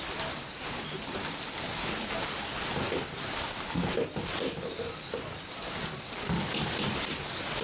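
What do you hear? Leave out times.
Lego Technic two-wheeled model spinning and rolling on a wooden floor: a steady hissing rush from the spinning model and its rubber-tyred wheels on the floor.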